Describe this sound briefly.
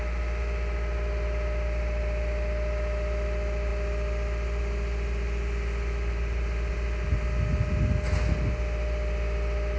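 Liebherr A 309 Litronic wheeled excavator's diesel engine running steadily with a steady hydraulic whine as the boom and bucket are worked.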